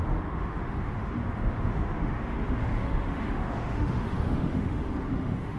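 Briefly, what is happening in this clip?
Street traffic.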